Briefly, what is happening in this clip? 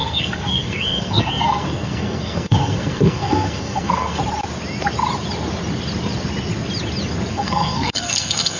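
Wild birds calling.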